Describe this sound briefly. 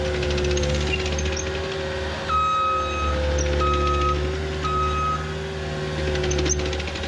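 Heavy earthmoving machine's engine running steadily while its backup alarm beeps in repeated runs as it reverses.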